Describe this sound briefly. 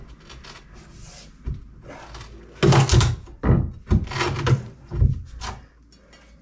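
Old wooden floorboards being levered up with a pry bar.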